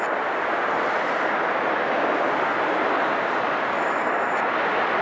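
Steady rushing noise of a Boeing 777 freighter's jet engines as it rolls out along the runway after touchdown, growing slightly louder about halfway through.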